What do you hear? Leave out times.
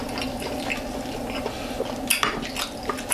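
Close-up eating sounds: wet chewing, smacking and squishing of sauce-covered seafood, with scattered small clicks and taps of shell and utensils, over a steady low background hum.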